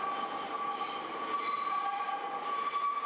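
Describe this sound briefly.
New York City subway trains in the station: an R160B pulling out as an R46 pulls in on the far track, steel wheels squealing and clattering over the rails.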